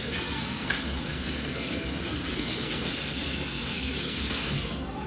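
Kitchen tap running into a stainless steel sink while hands are rinsed under the stream. The tap is shut off suddenly about five seconds in.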